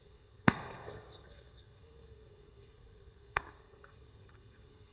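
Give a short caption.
Shotgun shots at doves: five sharp reports.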